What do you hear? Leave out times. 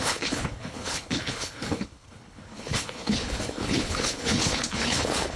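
Footsteps scrambling over loose rock rubble, stones crunching and clattering underfoot.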